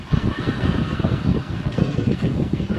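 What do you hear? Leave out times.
Muffled, indistinct voices from a TV sitcom scene, with no clear words.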